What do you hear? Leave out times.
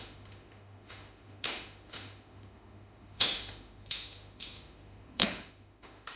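Hands handling plastic blister packs and cardboard-backed stationery sets: irregular sharp clicks, taps and crackles of hard plastic packaging, with a faint steady low hum underneath.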